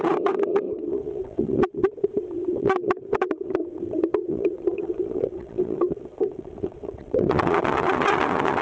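Muffled sound picked up underwater in a swimming pool: a steady low hum with a rushing noise at the start, then scattered sharp clicks and knocks. The rushing noise returns about seven seconds in.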